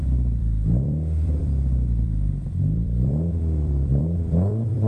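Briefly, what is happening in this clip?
Subaru WRX's turbocharged 2.0-litre flat-four revved repeatedly at a standstill through an X-Force cat-back exhaust on a catted J-pipe. It gives several quick rises and falls.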